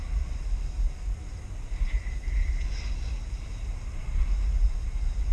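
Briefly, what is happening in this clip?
Wind buffeting the microphone of a camera on a skier going downhill, a fluctuating low rumble.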